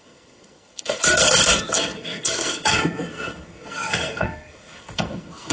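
Metal saucepan clattering, knocking and clinking as it is handled and moved on the hob, starting about half a second in, with a few sharp clinks near the end.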